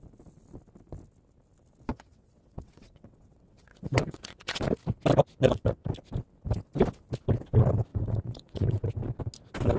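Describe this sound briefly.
Irregular knocks and scrapes as a Kawasaki FH721D aluminium cylinder head is handled and set face-down on sandpaper over a flat plate.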